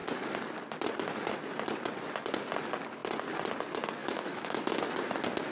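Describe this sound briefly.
Aerial fireworks crackling.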